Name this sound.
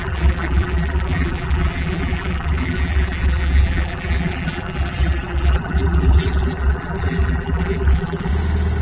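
directional drill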